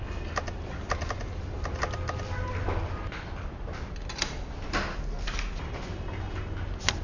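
Desktop calculator keys being tapped in quick, irregular plastic clicks, with the pages of a ledger being leafed through; a few louder, sharper clicks stand out in the second half.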